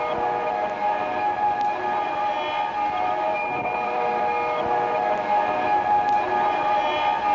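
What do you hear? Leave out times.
A bow drawn across a copper object, giving sustained metallic tones at several pitches at once.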